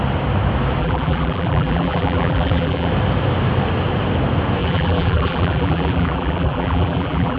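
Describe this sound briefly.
Steady outdoor background rumble, heaviest in the low range, with a faint steady hum running through it.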